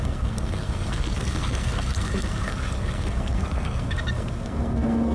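Wind on the microphone gives a low, steady rumble, with a few faint, short, high calls from the shorebird flock about four seconds in. A steady low hum comes in about five seconds in.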